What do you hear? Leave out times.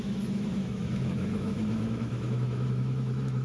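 Ferrari 250 GTO's V12 engine running at low speed as the car pulls away and drives off, the revs rising and falling.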